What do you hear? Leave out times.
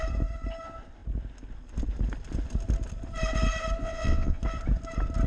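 Mountain bike descending a rough dirt trail.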